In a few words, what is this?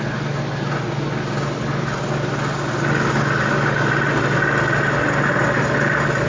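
background hum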